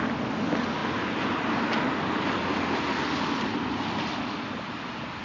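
Steady rumble of passing road traffic, easing off near the end, with a couple of footsteps on a gravel path.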